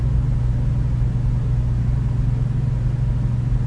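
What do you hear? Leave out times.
Steady low hum with a faint hiss underneath, unchanging throughout: the background noise of the recording, with no speech.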